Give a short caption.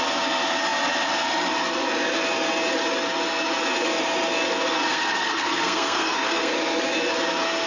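Dyson DC24 upright vacuum cleaner running steadily while being pushed over carpet. It makes a constant rushing motor noise with a thin, high-pitched whine on top.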